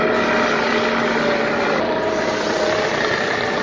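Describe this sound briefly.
Wood lathe running steadily while a hand-held chisel cuts a spinning wooden cot leg: a constant machine hum under the scraping of the tool on the wood.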